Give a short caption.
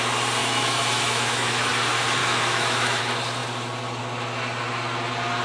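Amtrak Superliner passenger cars rolling away on the rails.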